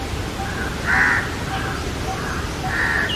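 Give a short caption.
House crows cawing.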